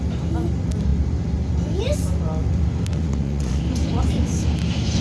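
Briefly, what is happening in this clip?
Steady low rumble of an EKr1 Intercity+ electric train running at speed, heard from inside the passenger car, with faint voices over it.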